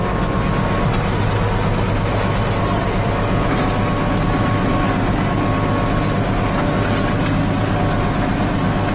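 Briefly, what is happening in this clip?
Tractor engine running steadily under load while ploughing, heard from inside the cab.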